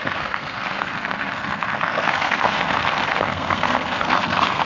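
Tyres of a Ford Fiesta crunching and crackling over icy, gritted gravel as the car rolls up slowly, growing louder over the first two seconds as it comes close.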